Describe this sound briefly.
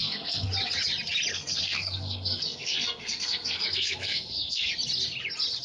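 A flock of budgerigars chattering, many rapid high chirps overlapping without a break.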